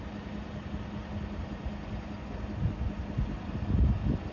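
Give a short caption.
2007 Volkswagen Touareg V10's air suspension compressor running with a steady hum.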